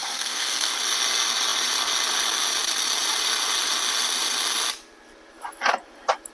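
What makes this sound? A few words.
welder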